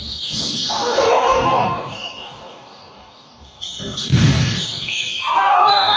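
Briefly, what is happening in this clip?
Basketball game sounds echoing in a gym: a ball bouncing on the hardwood, sneakers squeaking on the court and indistinct players' voices.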